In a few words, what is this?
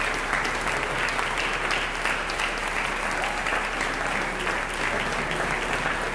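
applause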